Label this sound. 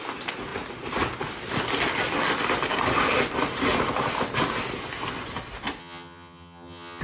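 backpack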